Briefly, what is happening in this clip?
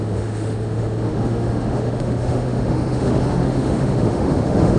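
Yamaha XJ6 Diversion's inline-four engine running steadily under way, heard from the rider's helmet with wind rush over the microphone.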